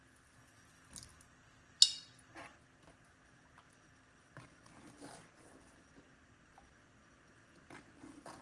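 A metal ladle clinks sharply against an enamelled cast-iron pot about one and a half seconds in, then stirs and slops through thick blended lentil soup several times.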